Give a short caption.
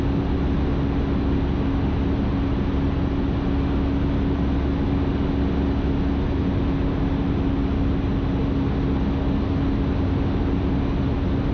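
Ikarus C42 microlight in flight, heard from inside the cockpit: engine and propeller droning steadily at a constant power setting on final approach, one steady hum over a wash of wind noise.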